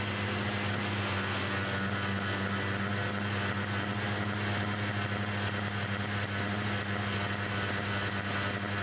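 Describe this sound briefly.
Two-stroke SKR 125 scooter engine with a handmade TMR performance exhaust, running flat out in a dyno power run with the main jet leaned down. It holds one steady high-revving note for most of the run.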